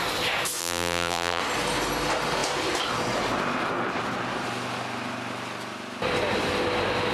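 Steady mechanical din of a concrete paver production line, with the paver stacking machine and roller conveyor running and a constant hum through it. The noise drops a little, then jumps back abruptly about six seconds in.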